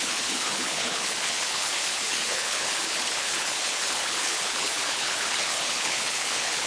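Steady, loud rush of falling water from a waterfall on a dark-ride boat course.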